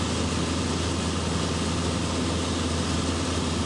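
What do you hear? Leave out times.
Cabin sound of a single-engine propeller light aircraft in level cruise: a steady low drone from the engine and propeller with a hiss of airflow over it, unchanging throughout.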